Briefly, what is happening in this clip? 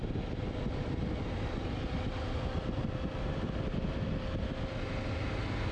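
BMW G650 Xcountry's single-cylinder engine running while riding, its pitch rising and falling as the throttle changes, under heavy wind buffeting on the microphone.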